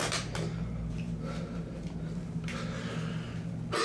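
A marker pen tossed down onto a wooden floor: a short clatter with a quick bounce or two just after the start, followed by quieter rustling as he moves.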